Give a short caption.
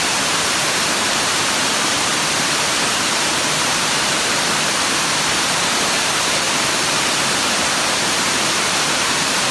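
Tall waterfall cascading down a steep rock face: a steady, even rush of falling water, mostly hiss with little low rumble.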